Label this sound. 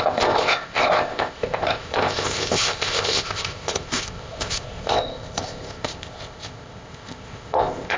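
dishes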